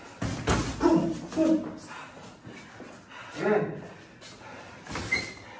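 Gloved boxing punches landing with a few sharp thuds, mixed with short bursts of voice from the people sparring.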